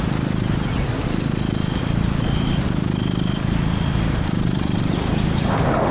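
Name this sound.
cat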